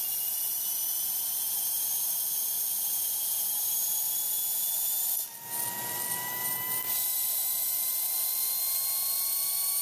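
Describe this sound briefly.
Bryant 100,000 rpm high-speed spindle running on a test bench, a high whine rising slowly and steadily in pitch as the spindle is brought up in speed during its final run-off test.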